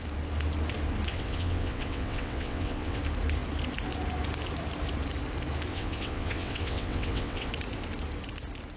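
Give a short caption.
Dense spatter of falling water splashing onto a surface, like heavy rain, full of fine crackles.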